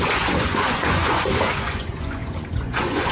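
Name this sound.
water splashing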